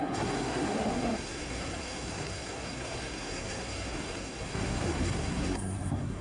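Ferrari California V8 accelerating away, its note climbing and then easing off for about the first second. Then a steady street hiss with a thin high whine. Near the end a Porsche 911 GT3 RS's flat-six starts running low and steady as the car creeps along.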